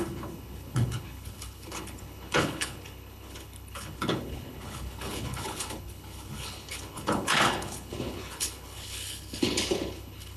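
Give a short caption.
Irregular light knocks, taps and scrapes of a loose cut sheet-metal fender section being handled and test-fitted against a Porsche 914's rusted steel body.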